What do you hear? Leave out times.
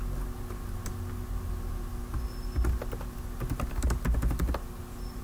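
Typing on a computer keyboard: irregular runs of key clicks with short pauses between bursts.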